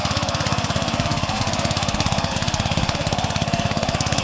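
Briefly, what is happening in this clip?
Sears Suburban 12 garden tractor's Briggs & Stratton engine running steadily under load as it drags two spruce logs.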